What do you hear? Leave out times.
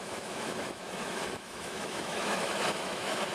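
Freight train hopper wagons rolling past on the rails, their wheels knocking and clattering.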